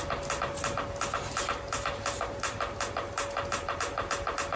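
Quick, even run of faint clicks, several a second, from the plus button being pressed over and over on the Kinedyne HM-750L servo motor's control box keypad, stepping the parameter number up toward 26.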